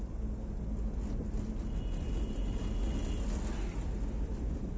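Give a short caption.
Steady in-cabin noise of a small car being driven on the road: engine and tyre rumble, heavy at the low end, with no break.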